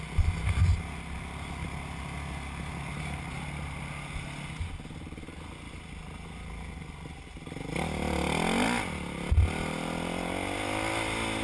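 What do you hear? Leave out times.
Yamaha YZ250F's four-stroke single-cylinder engine heard from on board.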